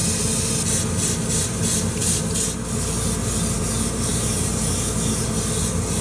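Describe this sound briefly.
Gravity-feed airbrush spraying lacquer paint and clear coat onto small plastic model-car parts: a steady hiss of air and paint.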